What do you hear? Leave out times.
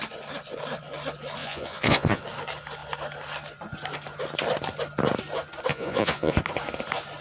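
Metal spoon stirring and scraping wet smoothie pulp through a plastic sieve.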